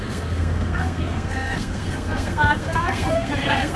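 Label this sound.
people talking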